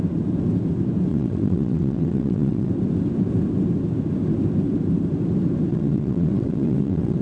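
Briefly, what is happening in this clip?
Steady low cabin noise of a Boeing 737-800 in climb after takeoff: its CFM56-7B turbofan engines and the airflow past the fuselage, heard from a rear seat behind the wing, unchanging throughout.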